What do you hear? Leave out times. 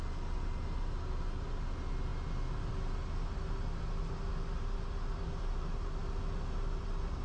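Land Rover Defender 110's Rover V8 engine and road noise heard from inside the cabin while driving at a steady speed: a steady low drone.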